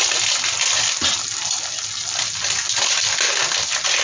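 Thick masala gravy sizzling and crackling gently in a kadhai on low gas, small irregular pops throughout, with spice powders freshly added on top.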